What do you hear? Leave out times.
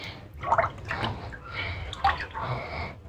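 Mango drink mix being scooped with a small cup and poured through a mesh strainer into a plastic jug: a faint series of short splashes and trickles of liquid.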